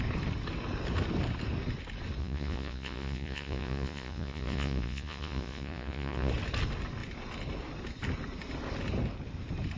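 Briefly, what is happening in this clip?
Mountain bike riding fast down dirt singletrack: wind buffeting the microphone over tyre noise on dirt, with frequent knocks and rattles from the bike over bumps.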